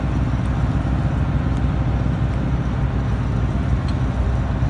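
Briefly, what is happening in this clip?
Soil investigation drill rig's engine running steadily, a constant low drone.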